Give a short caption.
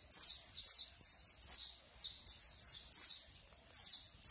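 Female white-eye (pleci) calling.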